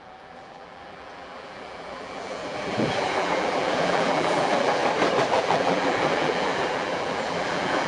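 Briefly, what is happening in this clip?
Commuter train of Bombardier bi-level coaches passing at speed. The rumble builds.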